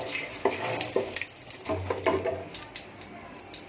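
Whole spices (bay leaves, cinnamon sticks and cardamom) sizzling in hot oil in a pot, a steady hiss with scattered clicks and knocks.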